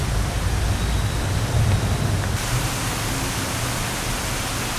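Steady rushing outdoor noise with a fluctuating low rumble.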